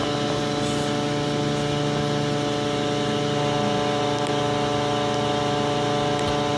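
Steady electrical hum made of several even tones held without change, with two faint clicks in the second half.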